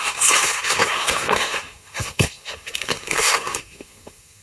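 A page of a hardback picture book being turned: paper rustling for about two seconds, then a few light knocks and another short rustle as the book is handled.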